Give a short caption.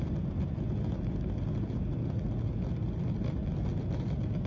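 Jet airliner's engines at takeoff power heard from inside the cabin: loud, steady, deep engine noise through the takeoff roll and liftoff.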